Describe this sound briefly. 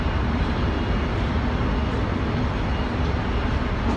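Steady city traffic noise at a busy road junction, heard from a tram standing at a red light.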